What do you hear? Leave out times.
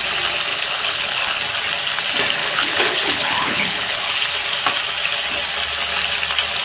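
Hot oil sizzling and crackling steadily as small whole fish deep-fry in a metal karahi, with a few faint clicks. The fish are being fried on until crisp and deep red.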